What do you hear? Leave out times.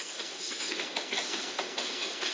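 Container flatcars of a slow-moving JR Freight container train rolling past, their wheels clacking over rail joints, with a high metallic squeal from the wheels at times.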